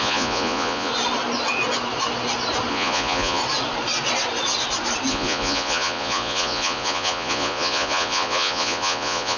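Paintbrush brushing paint onto canvas: faint, quick scratchy strokes, several a second, coming thicker from about three and a half seconds in.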